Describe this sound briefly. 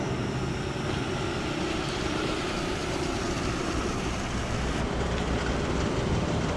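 Steady rumble and hiss of a car.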